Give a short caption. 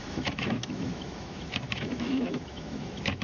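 Strong wind on the microphone, with cars driving slowly through a flooded street, tyres swishing through the water. The sound changes abruptly a few times.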